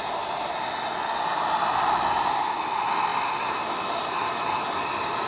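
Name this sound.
heat gun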